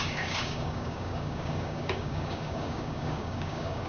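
Paintbrush scraping against a plastic paint bucket and its pour spout as paint is worked out: a few short scrapes in the first half-second and one more about two seconds in, over a steady low hum.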